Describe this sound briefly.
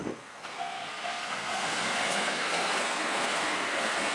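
Electric commuter trains running through a level crossing at speed, a loud rushing with wheel clatter over the rails, while the crossing's warning bell rings in a quick repeated ding-ding.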